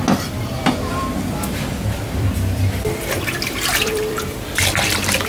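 Two sharp chops of a meat cleaver on a wooden chopping board in the first second, then water sloshing and splashing as it is scooped with a plastic dipper from a large glazed clay water jar.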